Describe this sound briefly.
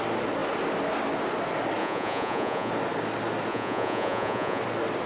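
New York City subway train noise in an underground station: a steady loud rail rumble with a low hum.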